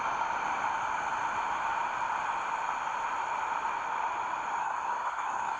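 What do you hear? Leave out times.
Slow, amplified human breathing from an art installation's soundtrack.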